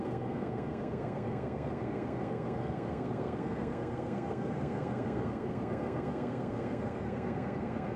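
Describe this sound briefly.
Victorian Railways T-class diesel-electric locomotives running, a steady engine drone with several held tones.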